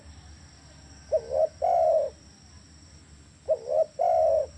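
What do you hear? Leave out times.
Spotted dove (tekukur) cooing.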